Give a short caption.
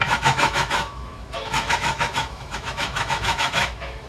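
Lemon peel being grated on a flat metal hand grater: about six bursts of rapid rasping strokes, with short pauses between them.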